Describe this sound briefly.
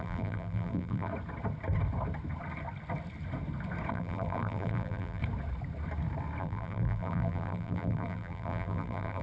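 Wind buffeting the microphone and water rushing along the hull of a two-person sailing dinghy under way, rising and falling unevenly.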